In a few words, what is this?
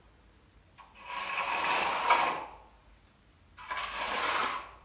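trowel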